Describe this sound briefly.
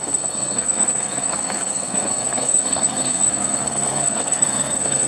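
Aérospatiale SE 313B Alouette II helicopter running before take-off.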